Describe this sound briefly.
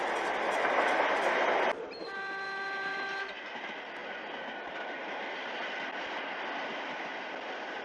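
Soviet ER2 electric multiple unit running past with a loud steady rumble.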